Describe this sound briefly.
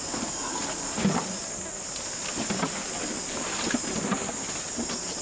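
A steady, high-pitched insect chorus of crickets or cicadas, with a few scattered soft knocks and rustles.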